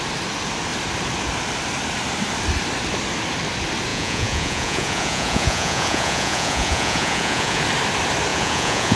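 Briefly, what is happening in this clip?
Creek water rushing over rocky cascades, a steady hiss that grows slightly louder.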